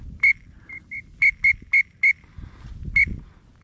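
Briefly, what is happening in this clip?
Duck call whistle blown in short, sharp, high peeps, about twenty of them in quick irregular runs, calling to ducks flying nearby. A low rumble sits underneath.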